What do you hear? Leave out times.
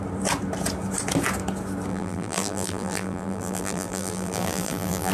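A paper sleeve sliding and rubbing against a small cardboard box as it is worked off by hand, with scattered light clicks and taps of the card.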